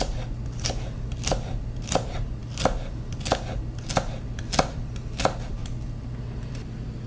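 Kitchen knife dicing celery on a wooden cutting board: about nine even chopping strikes, roughly one every two-thirds of a second, stopping about five and a half seconds in.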